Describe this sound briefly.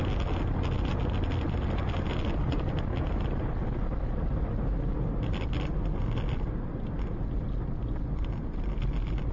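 Steady road, tyre and engine noise heard from inside a moving car.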